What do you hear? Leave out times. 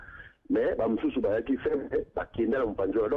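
A person speaking over a telephone line, the voice thin and narrow.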